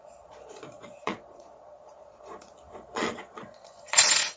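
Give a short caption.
Hard plastic parts of a Dyson DC23 cleaner head knocking and clicking as the turbine housing and belt arm are handled and fitted together.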